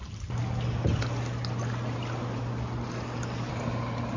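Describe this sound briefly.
Water lapping and trickling against a plastic kayak's hull as it glides along, with paddle drips and a few light knocks.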